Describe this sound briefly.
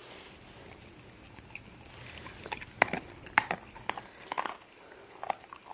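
Cocker spaniel chewing a mouthful of food.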